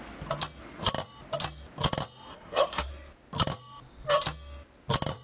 The flap of a parking meter is opened and then closed again.
flap, paking-meter, squeaking